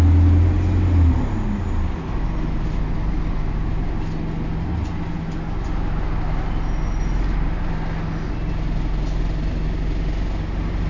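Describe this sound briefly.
London bus DLE30026's diesel engine, heard from inside the cabin as the bus is driven hard.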